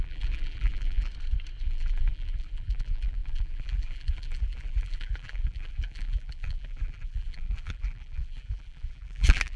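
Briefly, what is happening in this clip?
Mountain bike riding fast over a wet, muddy trail: tyres crackling over grit and mud and the bike rattling, with wind rumbling on the microphone.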